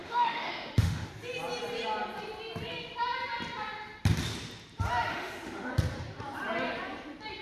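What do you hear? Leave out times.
Volleyballs being hit and bouncing on a hard gym floor: about ten sharp thuds at irregular intervals, echoing in the hall, over ongoing chatter.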